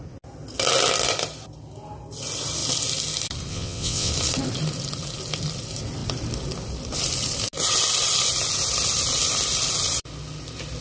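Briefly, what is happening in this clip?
Hot oil sizzling in a pan as a tempering of seeds, curry leaves and green chillies fries with chopped onions, heard in several short edited clips with abrupt cuts.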